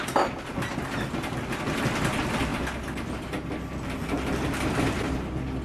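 A room shaking in an earthquake: faint rattling and clicking of its fittings over a low rumble that grows a little louder about halfway through, with one sharper click near the start.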